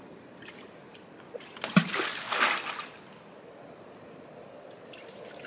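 Fish bait thrown into calm open water, landing with one sharp splash about two seconds in, followed by about a second of spattering water.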